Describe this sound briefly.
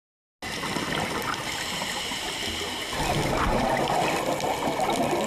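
Underwater sound heard through a dive camera: rushing water and gurgling bubbles.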